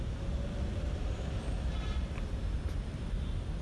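Steady low rumbling background noise, with a faint, brief higher tone about two seconds in.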